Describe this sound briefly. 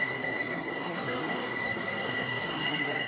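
R142A subway train moving through the station with its wheels squealing: several steady high tones over a loud rumble.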